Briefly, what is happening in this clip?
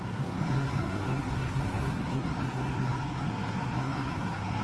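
Air compressor running steadily, with several short hissing bursts of compressed air from a paint spray gun as white paint is sprayed onto the furniture.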